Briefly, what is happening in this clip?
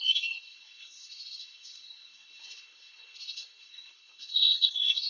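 Small songbirds singing.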